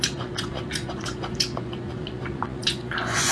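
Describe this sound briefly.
Close-miked eating sounds of someone biting and chewing sticky braised meat: many wet smacks and clicks of the mouth.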